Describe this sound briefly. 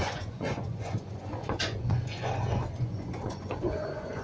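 LGB G-scale model train pulling away: a burst of hiss.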